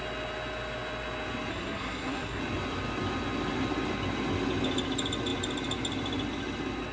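Vevor MX 400 mini lathe running with its chuck spinning while the cutting tool turns a chamfer on the corner of the hammerhead workpiece. The cut grows louder in the middle, with a high squeal for about a second, and there is a low thump near the end.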